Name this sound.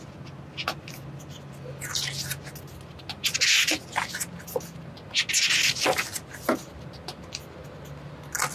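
book pages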